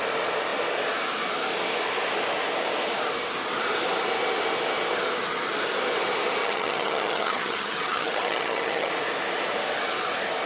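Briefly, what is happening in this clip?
Handheld hair dryer with a diffuser attachment blowing steadily, drying curly hair.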